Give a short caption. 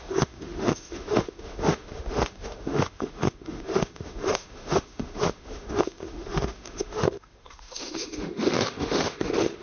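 Close-miked chewing of crunchy shaved ice.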